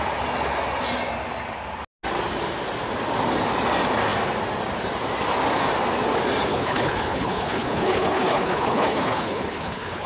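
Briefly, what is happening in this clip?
Indian Railways locomotive horn.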